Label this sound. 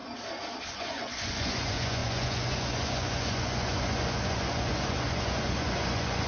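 truck engine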